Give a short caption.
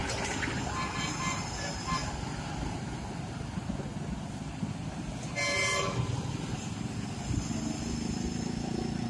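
Large buses' diesel engines running as they pull away, a steady low rumble.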